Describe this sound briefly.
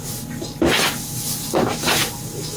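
Hands working damp shredded tobacco in a plastic tub.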